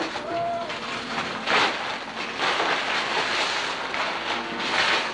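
Tissue paper and a cardboard gift box rustling and crinkling as a present is unwrapped. There are louder crackles about one and a half seconds in and twice near the end, over a faint steady hum.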